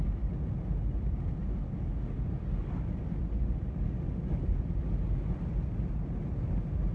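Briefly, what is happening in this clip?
Steady low rumble of road and tyre noise inside a moving car.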